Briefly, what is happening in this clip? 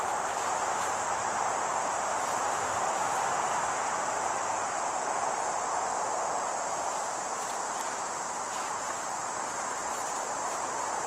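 A steady chorus of insects, an unbroken high-pitched drone, with a few faint clicks of handling.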